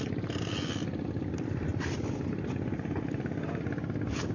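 Fishing boat's engine running steadily with an even, rapid pulse.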